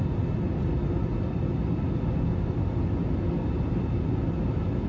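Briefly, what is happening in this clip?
Steady cabin noise inside an Airbus A320-214, the drone of its CFM56 turbofan engines and the rush of air over the fuselage, with a few faint steady tones above the low rumble.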